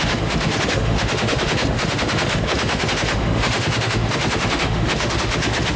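Machine gun fired from the open door of a flying helicopter: long bursts of rapid shots broken by brief pauses, over the steady low drone of the helicopter.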